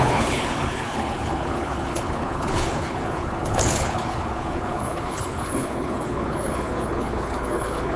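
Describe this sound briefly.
Engine and road noise of a DAF DB250LF double-decker bus on the move, heard from inside the lower deck.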